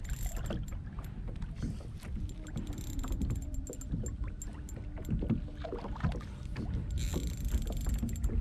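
Water lapping and slapping against a plastic kayak hull under a steady low rumble, with many small scattered clicks and knocks.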